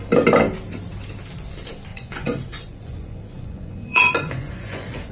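A steel slotted spoon scraping and knocking against an aluminium pressure cooker and a steel bowl as boiled elephant foot yam is lifted out. There is a short clatter just under half a second in and a sharp metallic clink with a brief ring about four seconds in.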